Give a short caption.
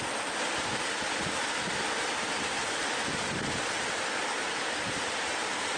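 Sea surf washing steadily onto the beach, with wind buffeting the microphone in irregular low rumbles.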